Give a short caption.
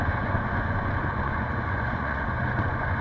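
Polaris Sportsman 570 ATV's single-cylinder four-stroke engine running steadily under way, holding a fairly even pace with only slight swells in loudness.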